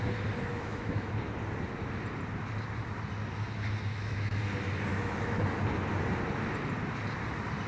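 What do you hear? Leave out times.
Steady motorway traffic noise with a low hum, trucks and cars running past, and some wind on the microphone.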